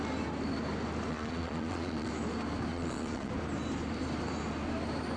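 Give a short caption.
Steady outdoor city-centre street ambience: a continuous rumble of traffic and passers-by, with no single sound standing out.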